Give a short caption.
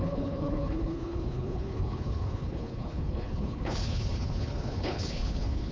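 Doors of a standing Keihan 5000-series electric train being closed for departure.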